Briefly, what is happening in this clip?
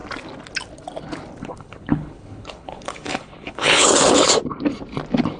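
Close-miked eating of a cheeseburger with a baked-mozzarella crust on the bun: wet chewing throughout.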